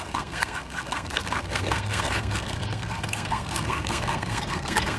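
A knife sawing back and forth through a thick cabbage stem: a quick, continuous run of rasping scrapes and small clicks. The stem is really tough.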